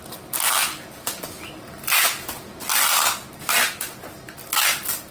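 Packing tape pulled off a handheld tape-gun dispenser in short strips: six sharp rasping rips about a second apart, the one near three seconds longer than the rest.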